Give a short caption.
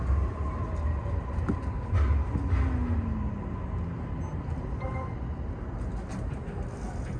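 Toei Mita Line 6500 series electric train braking into a station: the whine of its traction motors falls steadily in pitch over a low running rumble, with scattered clicks.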